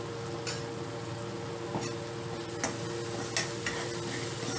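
Onion-tomato masala with spices sizzling as it fries in a kadai, stirred with a steel ladle that scrapes and clinks against the pan about five times.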